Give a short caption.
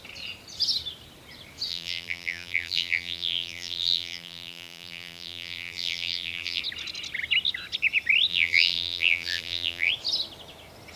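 Birds chirping: rapid, overlapping short chirps in bursts, with brief lulls between them.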